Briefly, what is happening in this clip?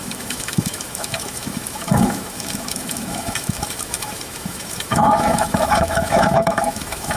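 Water sloshing and bubbling against an underwater camera housing just below the surface, with several louder irregular bursts of splashing and bubbling.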